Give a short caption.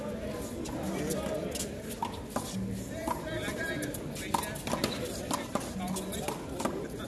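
One-wall handball rally: the small rubber ball smacked by gloved hands and bouncing off the concrete wall and court, sharp slaps at irregular intervals, over background voices.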